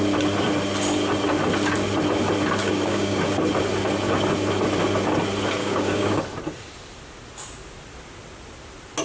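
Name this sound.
washing machine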